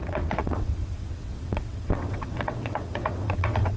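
Computer keyboard keys pressed to move through BIOS setup menus: a quick cluster of clicks early, then a faster run of several keystrokes a second near the end, over a low steady hum.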